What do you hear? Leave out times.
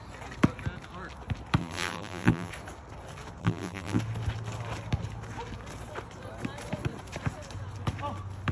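A basketball bouncing on an outdoor asphalt court: sharp single bounces at uneven intervals.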